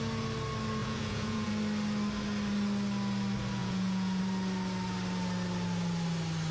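2022 Suzuki Hayabusa's 1340 cc inline-four, fitted with a small aftermarket exhaust, running loud on a dyno, its pitch falling slowly and steadily as it winds down.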